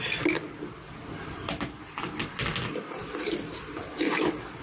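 Hands rummaging inside a packed Kate Spade nylon crossbody bag as its contents are taken out: soft rustling of the nylon and the items, with a few sharp clicks and knocks scattered through.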